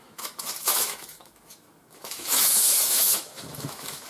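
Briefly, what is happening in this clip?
Plastic wrapping crinkling and rustling as a tall floor-standing speaker is slid out of its plastic bag and its protective film is pulled off, in irregular bursts.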